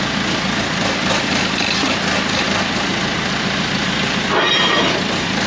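Crane engine running steadily while lifting a generator into a boat's engine room, with a brief louder clatter about four and a half seconds in.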